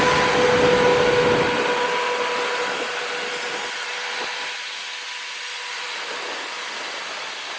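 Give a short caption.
PKP Intercity passenger train, an electric locomotive hauling coaches, passing close by on the track.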